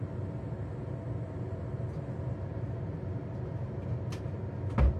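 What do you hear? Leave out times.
Steady low kitchen hum.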